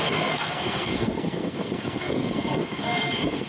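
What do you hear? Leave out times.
Keihan 10000-series electric train pulling out of the station, its cars rolling past at close range.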